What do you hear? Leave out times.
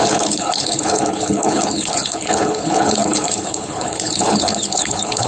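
Thin stream of water pouring from a standpipe spout into a shallow stone trough, running steadily, with many small splashes as a rose-ringed parakeet bathes and flaps in the water.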